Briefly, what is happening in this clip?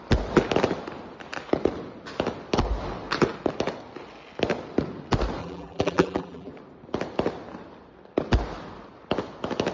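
A 120-shot aerial fireworks cake firing in quick succession: repeated sharp bangs of shots launching and bursting overhead, with crackling between them.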